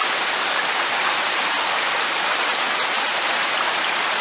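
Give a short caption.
Steady light rain falling, with scattered ticks of individual drops.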